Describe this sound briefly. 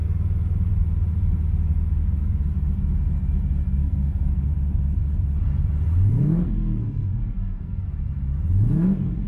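ZZ4 350 small-block V8 running through a stainless dual exhaust with X-pipe and mufflers, heard from inside the cab.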